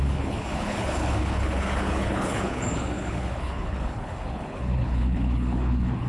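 Street traffic: motor vehicles passing on the road, with a low engine hum that fades and then swells again about five seconds in.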